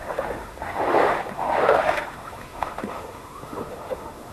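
Water splashing in the shallows at the lake's edge: two short splashes about a second apart, then lighter sloshing and small knocks.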